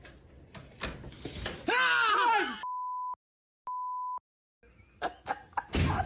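A person's loud cry, then two censor bleeps: steady single-pitch tones of about half a second each, cut in with dead silence around them. A few knocks and a louder thump follow.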